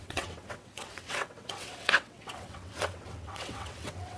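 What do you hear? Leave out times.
A wire pastry blender cutting cold butter chunks into dry ingredients in a mixing bowl.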